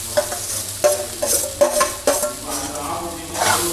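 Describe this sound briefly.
A metal spoon stirring and scraping damp flattened rice (aval) in a metal kadai over the heat, with repeated clinks and scrapes against the pan and sizzling from the hot oil and onions underneath.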